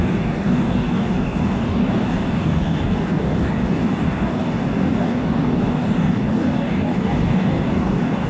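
Electric train running alongside a station platform: a loud, steady noise with a faint high wheel squeal in the first few seconds.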